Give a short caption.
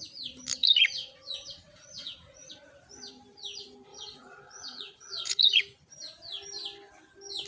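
Caged prenjak songbird calling.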